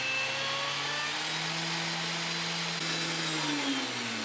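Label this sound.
power tool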